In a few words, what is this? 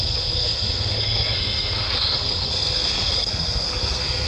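insects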